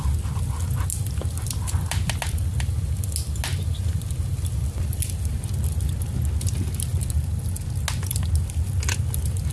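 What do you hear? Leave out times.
Paper ephemera being handled.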